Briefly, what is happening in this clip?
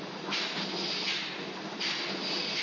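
Loud, steady machinery noise.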